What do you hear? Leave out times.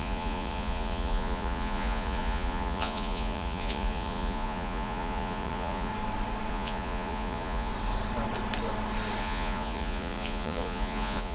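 Steady low hum with a faint high tone under it. Small scattered clicks and scratches of metal tweezers work over a phone logic board as leftover solder flux is cleaned off around a chip.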